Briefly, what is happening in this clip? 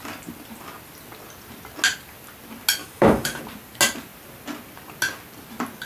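Metal spoon clinking and scraping against a bowl while eating, with soft chewing between. About a dozen sharp, irregular clicks.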